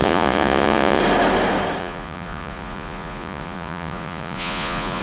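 A red DB regional train rumbles past close by, with a running hum. The sound drops away sharply about two seconds in, leaving a quieter low hum. Near the end a hiss sets in as a silver-and-red high-speed tilting train approaches on the rails.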